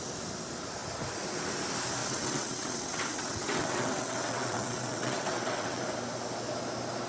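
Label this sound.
spray gun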